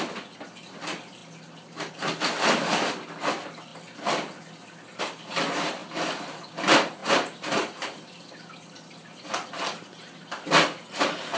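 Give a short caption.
Brown paper bag crinkling and rustling in irregular clusters of sharp crackles as a serval paws and noses into it after a tennis ball.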